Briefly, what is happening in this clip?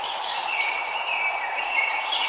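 Chorus of forest songbirds singing and chirping in many short, overlapping phrases, over a steady background hiss.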